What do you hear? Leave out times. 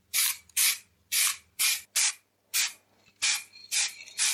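Aerosol heat-resistant spray enamel being sprayed in short bursts.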